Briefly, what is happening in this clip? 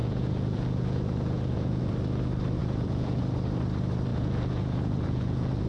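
A car's engine and tyres on the road, heard inside the cabin while cruising steadily on a highway: a constant low hum with an even rush of road noise and no change in pitch.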